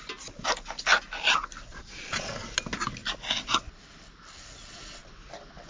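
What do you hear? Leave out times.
Steel spoons clinking and scraping against steel bowls as people eat.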